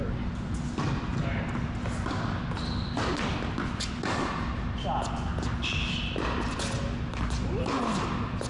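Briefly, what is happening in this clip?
Tennis balls struck by rackets and bouncing on an indoor hard court, a string of sharp pops that echo in the large hall.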